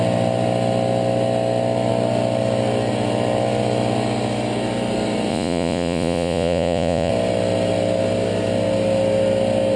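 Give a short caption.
Gas backpack leaf blowers running steadily at high throttle, a continuous engine drone that shifts slightly in pitch now and then as the operators work the leaves.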